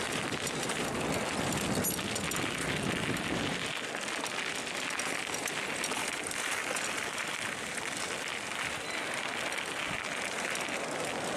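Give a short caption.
Steady rushing noise of wind and ocean surf, with a fine crackling texture throughout.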